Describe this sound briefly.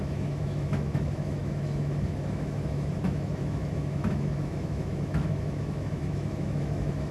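Indesit IDC8T3 condenser tumble dryer running a drying cycle: a steady low hum and rumble from the turning drum and fan, with scattered light clicks and knocks.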